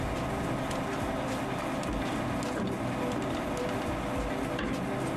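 Heavy construction machinery's engine running steadily, with a few short metallic clicks from the work on the boom cylinder mounting, the loudest about four and a half seconds in.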